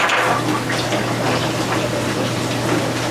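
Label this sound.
kitchen handling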